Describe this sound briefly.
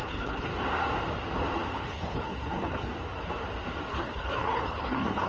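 Electric commuter train running on the rails, heard from inside the front of the car: a steady rumble of wheels and running gear, with occasional clacks over the track.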